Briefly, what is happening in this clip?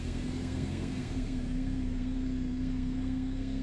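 Double-decker bus engine running under way, heard from inside the bus, with a burst turbo exhaust.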